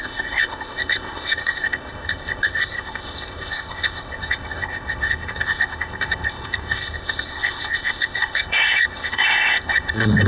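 Birds chirping in many short calls. Near the end come two short bursts of a ringing telephone, each a fast trill, and a deep low sound starts just before the end.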